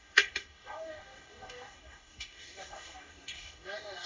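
Hammered brass pots clanking against metal as they are handled: one sharp, loud clank about half a second in with a second knock right after it, then a few lighter taps later.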